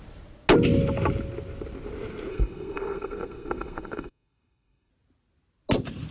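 Hunting rifle shot at a mule deer: one sharp crack about half a second in, followed by a long rolling echo with a short low thump about two seconds later, before the sound cuts off abruptly. A second rifle shot near the end, with a shorter echo.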